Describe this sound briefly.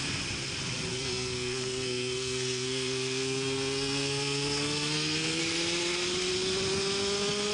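Suzuki Katana motorcycle's inline-four engine running through a loud Super Combat aftermarket muffler while riding.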